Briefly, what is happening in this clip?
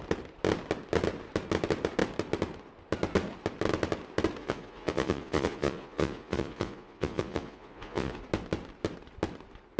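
Fireworks display.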